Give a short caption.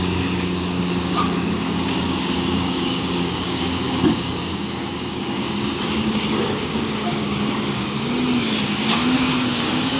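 Heavy trucks' diesel engines running under load, their pitch dipping and rising as they work through the bend, with cars and a motorcycle passing.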